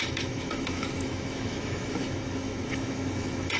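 A few light clicks and taps of a spoon and plastic measuring cup against a plastic food container as Miracle Whip is scraped into the tuna, with a quick cluster of taps near the end, over a steady low room hum.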